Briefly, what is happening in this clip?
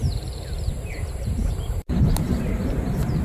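Wind buffeting the microphone in an uneven low rumble.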